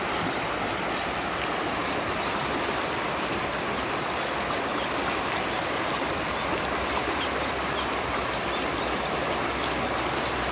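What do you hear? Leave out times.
River water running steadily, an even rushing flow.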